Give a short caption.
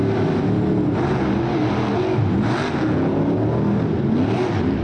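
Monster truck engine running low and steady.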